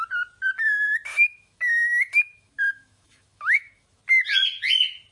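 Cockatiel whistling a string of clear notes: short ones at first, then longer held notes, a quick rising whistle about three and a half seconds in, and a wavering phrase near the end.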